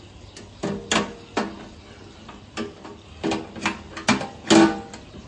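Butane gas cartridge being handled and fitted into the cartridge compartment of a Campingaz Camp Bistro 2 portable gas stove: a series of metal clicks and knocks, some briefly ringing. The loudest is a clunk near the end, followed by one sharp click.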